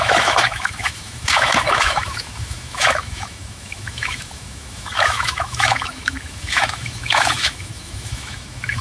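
Shallow water splashing and sloshing as a person wades through flooded grass and gropes in it by hand: a run of irregular splashes, the loudest in the first two seconds.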